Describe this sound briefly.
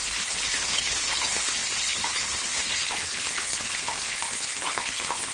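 Chopped onion hits hot lard in a frying pan and sets off a loud, steady sizzle.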